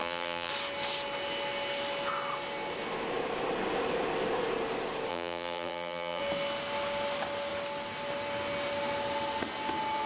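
Vacuum cleaner running steadily with a whining motor, its hose nozzle sucking up dirt and debris from a floor.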